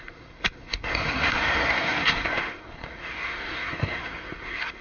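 A sharp click about half a second in, then skis and poles swishing and crunching through snow as a skier moves along.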